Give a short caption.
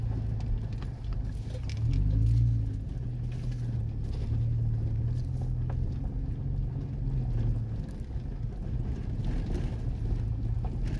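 Vehicle running at low speed on a rough gravel dirt road, heard from inside the cabin: a steady low engine and tyre rumble with scattered knocks and rattles from the bumps.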